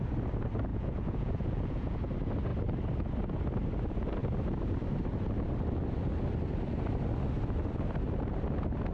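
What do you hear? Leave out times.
Mazda CX-30 being driven: steady low road and tyre rumble with wind noise.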